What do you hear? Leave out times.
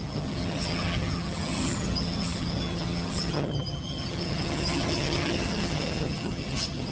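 Engine and road noise inside a moving truck's cab: a steady low drone with dense rattling of the cab and its fittings.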